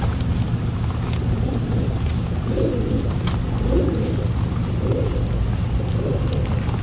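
Racing homer pigeons cooing: several low coos about a second apart in the second half, with light clicks of beaks pecking peanuts off a concrete floor, over a steady low rumble.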